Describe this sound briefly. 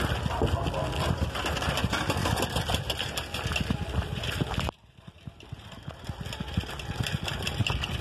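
Riding noise from a bicycle: a steady low rumble with irregular rattles and clicks, and wind buffeting the phone's microphone.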